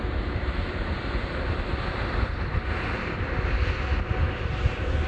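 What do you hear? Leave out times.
Twin turbofan engines of a Boeing 787-10 Dreamliner running as the airliner rolls down the runway for takeoff: a steady deep rumble.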